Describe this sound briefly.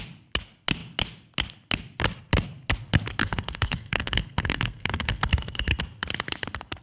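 Two dancers' tap shoes striking a stage floor in fast, dense rhythms of sharp metal taps.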